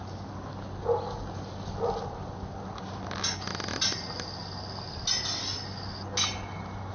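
A few sharp metallic clinks from a saddled horse's tack as it moves at a walk, spread over the second half, one of them ringing on for over a second. A steady low hum runs under them.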